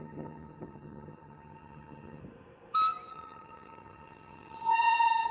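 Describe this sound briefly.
FS E.633 electric locomotive's horn sounding two notes.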